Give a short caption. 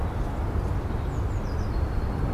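Outdoor ambience: a steady low hum and rumble, with faint, scattered short high chirps throughout.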